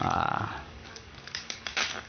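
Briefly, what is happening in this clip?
Plastic packaging bags crinkling and rustling as they are handled and cut open with scissors, in about six short, sharp bursts.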